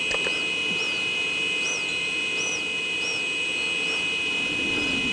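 Electric ducted fan of a Freewing L39 model jet running at low throttle with a steady high whine, then spooling down with a quick falling pitch near the end.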